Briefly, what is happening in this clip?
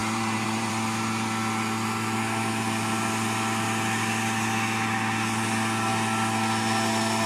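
Oleo-Mac/Cifarelli MB90 backpack power mist blower, its small two-stroke engine running steadily at high speed and driving the fan, with rushing air and a steady high-pitched whine.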